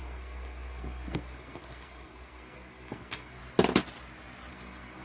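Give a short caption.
Cables and plugs being handled and a small plastic set-top box picked up and moved on a table.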